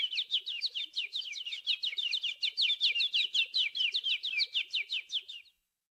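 Small birds chirping in a rapid run of short, high, down-sweeping notes, about five a second, stopping about five and a half seconds in.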